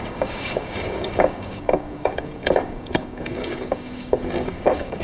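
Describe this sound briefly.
Scattered light metallic clicks and knocks as parts of a partly assembled early VW split-case gearbox are handled and fitted.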